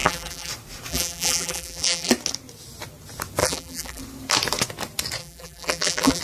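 Crinkling, rustling handling noise with scattered light clicks as a new fishing-reel bearing is picked up and taken out of its packaging.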